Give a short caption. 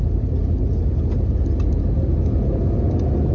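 Cabin noise of an Airbus A320 on its landing roll with the spoilers raised: a loud, steady rumble of engines and wheels on the runway.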